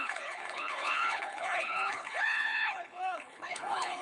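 Drill squad voices calling out in a loud, chant-like way, in repeated rising-and-falling calls with one call held long about two and a half seconds in. Short sharp knocks sound in between.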